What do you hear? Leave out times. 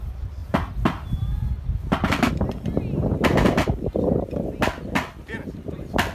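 Military side drum beating a marching cadence: sharp strokes at uneven spacing, some in quick pairs, all the way through. A steady low rumble of wind on the microphone lies underneath.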